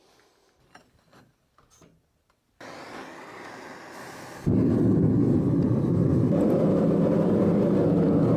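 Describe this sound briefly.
A hand hacksaw cuts a 3/8-inch square steel bar clamped in a vise.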